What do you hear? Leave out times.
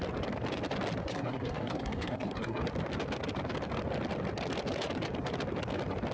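Wind buffeting the microphone on a fast-moving motorboat, over a steady rush of engine and water noise.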